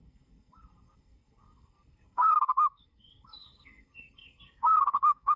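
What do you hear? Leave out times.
Zebra dove (perkutut) cooing.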